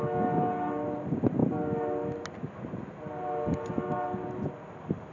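Nathan K3LA three-chime air horn on a Union Pacific AC4400CW freight locomotive sounding two blasts: a long one of about two and a half seconds, then a shorter one about three seconds in. Both are heard over the low rumble of the passing train.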